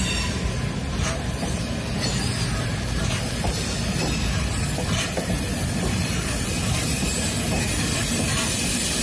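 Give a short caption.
Amtrak Cascades Talgo passenger cars rolling past at close range.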